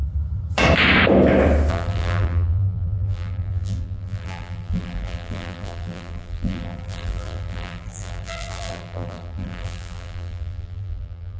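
A pool shot: two sharp, loud clacks about half a second apart, the cue striking the cue ball and then the cue ball hitting an object ball, with a brief ring after. Fainter scattered knocks and clicks of balls and footsteps follow.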